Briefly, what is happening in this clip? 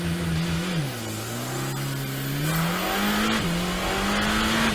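Sports car engine accelerating through the gears.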